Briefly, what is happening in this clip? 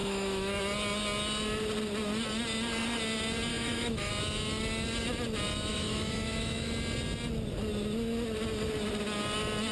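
TM K8 125 cc two-stroke engine of a KZ gearbox kart running hard on track. Its pitch climbs and falls repeatedly as it accelerates, shifts gear and slows for corners.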